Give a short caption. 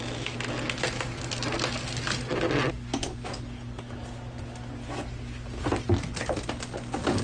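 Plastic lid of a LiFePO4 battery case being pried loose by gloved hands: scattered creaks, clicks and short cracks as it works free.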